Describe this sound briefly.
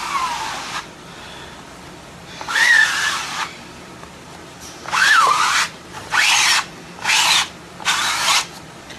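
A 4-inch squeegee scraping chalk paste across a silk-screen transfer in six separate strokes, each a short swish, some with a brief squeak. The first stroke is the longest.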